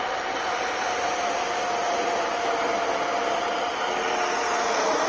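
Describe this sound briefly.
EGO 56V brushless battery chainsaw cutting through an oak log under load, its motor whine wavering as the chain bites, with a few brief breaks in the cut.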